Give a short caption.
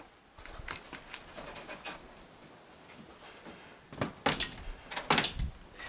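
Clicks, rattles and knocks of a wire-mesh floor panel being worked loose from a wooden rabbit hutch.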